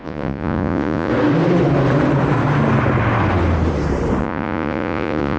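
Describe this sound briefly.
Porsche 911 Turbo S twin-turbo 3.7-litre flat-six running low.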